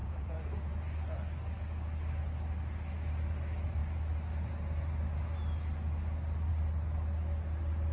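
Steady rumble and hiss of traffic from a nearby highway. It cuts off abruptly near the end and gives way to a duller, muffled sound.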